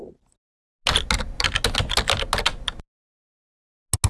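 Computer keyboard typing: a quick, even run of key clicks for about two seconds, starting about a second in.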